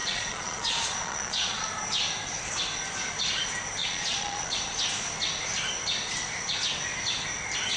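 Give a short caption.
Steady background chirping.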